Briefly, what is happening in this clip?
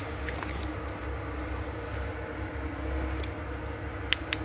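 A steady low mechanical hum.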